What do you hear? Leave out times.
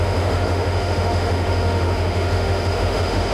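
Two EMD 16-645-powered diesel-electric locomotives, an XR class and a G class, pulling a grain train away under power. A deep engine rumble runs throughout.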